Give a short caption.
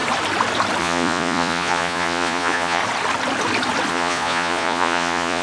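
A small, shallow creek's fast current running steadily, a continuous rush of moving water.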